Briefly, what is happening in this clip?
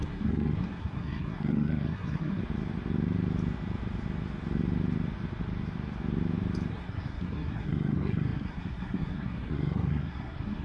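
Mother cat purring while her kittens nurse.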